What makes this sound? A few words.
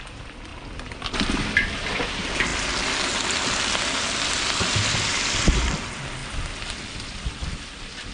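frying food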